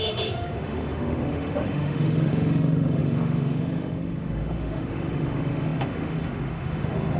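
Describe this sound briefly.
Street traffic: small motorcycle and tricycle engines running and passing close by.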